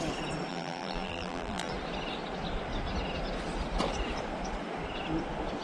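Outdoor ambience: a steady background hiss with a short, high chirp repeating about once a second, and a couple of faint clicks.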